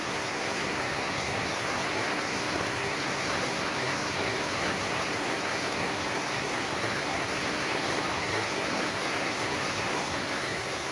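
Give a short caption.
Heavy rain pouring down, a steady dense hiss with no letup.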